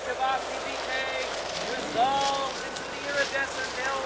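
Several people's voices calling out in short, high whoops and cries that rise and fall and overlap, over a steady hiss.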